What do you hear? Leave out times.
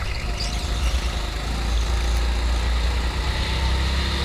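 Go-kart engine running hard, its pitch rising and falling over and over as the kart is driven around the track, with short high-pitched tyre squeals several times.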